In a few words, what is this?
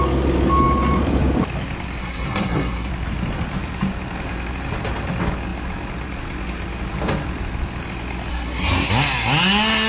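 excavator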